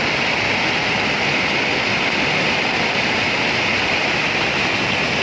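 Steady, even hiss of rain and running water, with no distinct splashes or other events.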